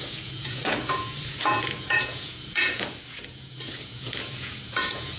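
Wooden spoon stirring semolina in hot oil in an aluminium pot, with a faint sizzle as the semolina starts to roast. The spoon knocks against the pot about six times, several knocks leaving a short metallic ring.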